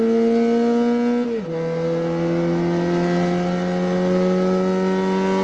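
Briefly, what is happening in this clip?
A TC 850 race car's engine heard from inside the cockpit, running hard with its pitch climbing slowly through long stretches.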